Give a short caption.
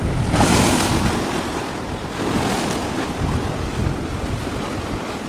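Wind blowing across the microphone over the sound of surf, a steady hiss with no tones.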